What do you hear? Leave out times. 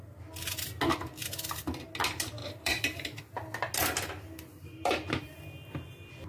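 Knife slicing a red onion by hand, with scattered small clicks and knocks.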